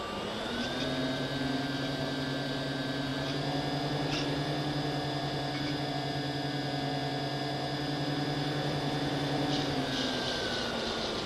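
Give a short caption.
FPV model aircraft's motor and propeller whine, heard through the onboard camera, with rushing air noise underneath.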